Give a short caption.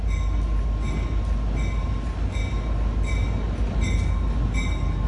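Diesel locomotive passing slowly with a steady low rumble.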